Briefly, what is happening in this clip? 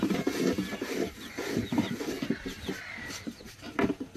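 Chickens clucking, with several sharp knocks.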